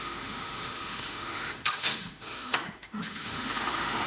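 Richpeace programmable pattern sewing machine stitching a shoe upper: a steady high-speed running noise with a faint high whine. A little before the middle it is broken by a handful of sharp clicks and short pauses, then runs steadily again.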